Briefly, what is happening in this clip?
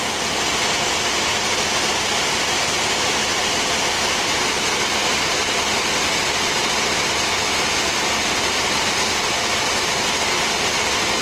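Steady drone of an aircraft cabin in flight: engine and airflow noise, with a faint hum under it. The fireworks below are too far off to be heard.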